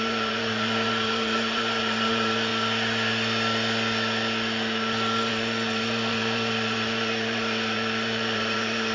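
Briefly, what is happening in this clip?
Small gasoline engine of lawn-care equipment running steadily at full throttle, with a steady high whine over a hiss.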